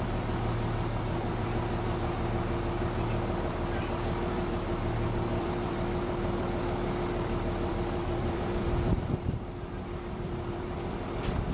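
Wheeled excavator's diesel engine running steadily close by, with a steady hum over it; a few knocks and a slight drop in level about nine seconds in.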